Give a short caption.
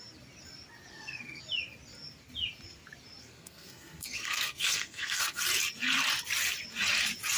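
Hands rubbing and scraping a heap of small fish against dry dirt ground.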